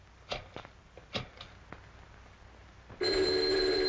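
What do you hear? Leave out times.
A rotary desk telephone being dialled.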